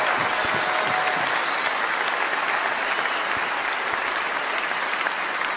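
Large crowd applauding, the clapping slowly easing off.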